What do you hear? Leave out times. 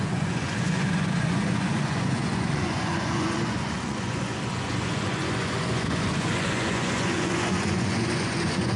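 Small outboard motors on inflatable boats running on the water.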